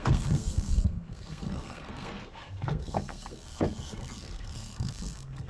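Irregular knocks and clunks aboard a fishing boat at sea, over a steady wash of wind and water noise.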